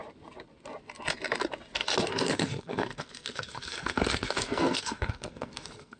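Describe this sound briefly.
Plastic shrink wrap being torn and peeled off a sealed Topps Tier One baseball card box.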